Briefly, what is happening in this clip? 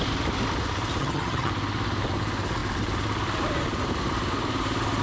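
Royal Enfield Himalayan 450 motorcycle running steadily while being ridden: an even, unbroken low engine drone.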